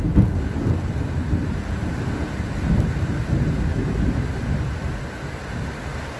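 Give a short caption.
Steady rain.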